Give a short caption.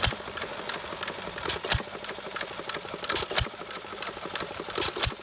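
1910 Brownwall 1 hp air-cooled hit-and-miss engine running.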